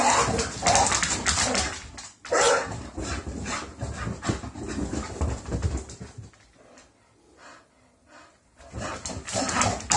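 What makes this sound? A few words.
dog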